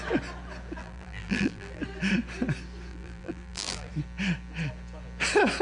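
Laughter and scattered chuckling. About three and a half seconds in there is one short, sharp breathy burst like a sneeze, and louder laughter starts near the end.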